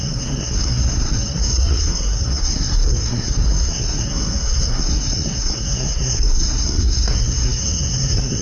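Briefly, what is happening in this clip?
Chorus of crickets and other night insects trilling steadily in several overlapping high pitches, with a low rumble underneath.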